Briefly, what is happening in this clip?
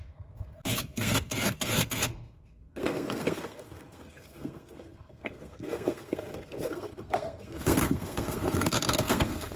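Irregular rustling, ripping and knocking as old seat upholstery and a rotted floor covering are pulled out of a car body, broken by several abrupt cuts.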